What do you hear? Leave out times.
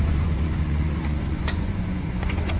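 A vehicle engine idling steadily.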